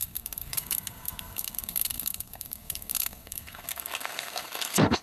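Wood campfire crackling and popping in a steel fire ring, with many quick irregular snaps. A brief low thump comes about four and a half seconds in.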